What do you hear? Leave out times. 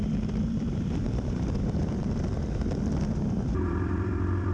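BMW GS motorcycle engine running while riding a dirt track, with wind and tyre noise over it. The engine note changes abruptly a few times.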